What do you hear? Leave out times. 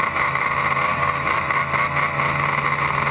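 Race snowmobile engine heard from on board the sled, running loud and steady at speed with its pitch wavering.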